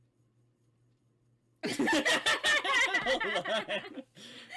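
A sudden burst of loud laughter about two seconds in, rapid repeated ha-ha pulses that fade out after a couple of seconds.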